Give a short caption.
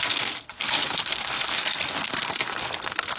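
Clear plastic bags holding model kit sprues crinkling and rustling as they are handled.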